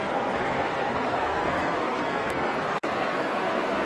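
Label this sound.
river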